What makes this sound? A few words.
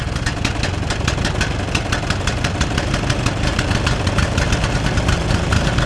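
tractor engine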